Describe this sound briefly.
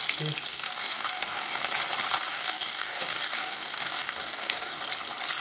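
Thin-cut tilapia pieces deep-frying in hot oil: a steady sizzle with constant fine crackling. The pieces are crisp and done.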